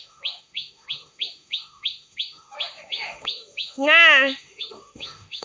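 A bird calling a short, high chirp over and over, evenly, about three times a second.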